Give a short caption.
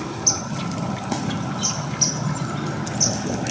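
Small birds calling.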